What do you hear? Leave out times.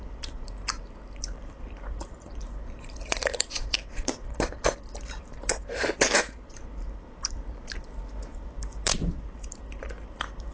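Close-miked eating of marinated raw crab: chewing, sucking and wet smacking at the meat, with crunching and cracking of shell and many small wet clicks.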